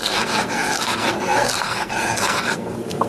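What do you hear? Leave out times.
Chef's knife dicing red bell pepper on a wooden cutting board: quick runs of cuts through the pepper and onto the board, broken by short pauses, with a few sharper knocks of the blade.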